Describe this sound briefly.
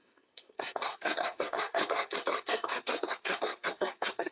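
Small knife sawing through a cardboard juice carton.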